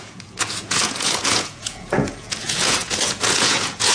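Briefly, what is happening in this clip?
Paper wrapping crinkling and rustling in irregular bursts as gloved hands unwrap a potted plant from it.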